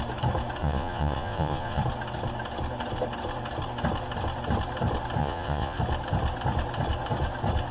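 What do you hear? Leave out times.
Electric sewing machine stitching slowly through thick bunched terry towel and fabric: a steady motor hum with irregular needle strokes. The machine is struggling with the bulk even with a walking foot fitted.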